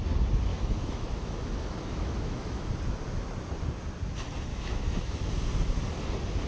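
Ocean surf washing up on a sandy beach, with wind buffeting the microphone. There are two faint clicks about four and a half seconds in.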